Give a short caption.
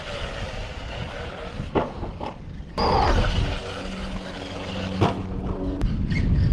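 Arrma Kraton 4S RC truck's brushless electric motor whining up and down over and over as the truck speeds up and slows, with a few sharp knocks.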